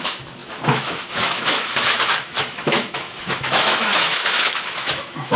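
Irregular taps, knocks and rustling from a person moving about close to the microphone.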